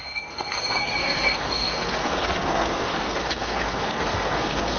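Steady rushing noise with a rain- or water-like texture that swells in just after the start. Two faint high steady tones stop about two seconds in.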